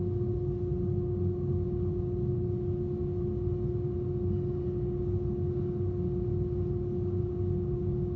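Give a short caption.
130 W CO2 laser cutting machine running as it engraves and cuts MDF: a steady machine hum with one clear pitched tone over a low rumble, unchanging throughout.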